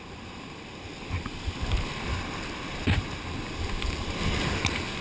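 Whitewater rushing around a kayak running a rapid, getting louder as the boat drops in. A single sharp, loud hit about three seconds in stands out, and two smaller sharp hits come near the end.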